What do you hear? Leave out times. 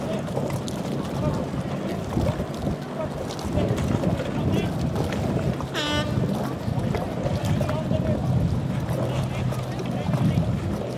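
Wind on the microphone beside open water, with distant voices shouting.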